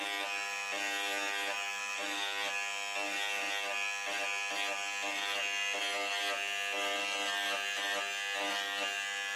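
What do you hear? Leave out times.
Handheld electric engraving pen running with a steady buzz, its tip engraving into a stainless steel container.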